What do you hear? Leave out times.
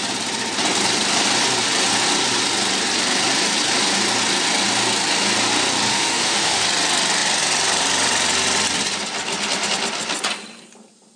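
Kawasaki Ninja 500 parallel-twin engine.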